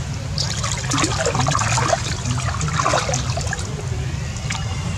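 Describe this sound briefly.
Water splashing and dribbling as young macaques swim and paddle in a shallow muddy pond.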